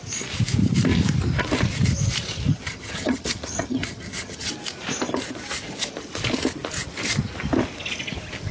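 Serrated knife slicing through a raw red onion held in the hand, a run of short crisp crunching clicks, irregular in spacing. A louder low rumble lasts about a second, about half a second in.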